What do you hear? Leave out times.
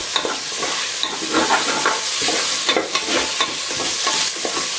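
Sliced onions and green chilli frying in oil in an aluminium pressure cooker, sizzling steadily while a wooden spatula scrapes and stirs them against the metal base in repeated strokes.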